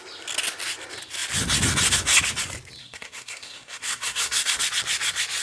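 Sandpaper being rubbed by hand over a carved dead juniper (sabina) root to smooth it: rapid back-and-forth scratchy strokes, about four or five a second, with a brief pause about two and a half seconds in. A dull low rumble of the piece being handled comes around the second second.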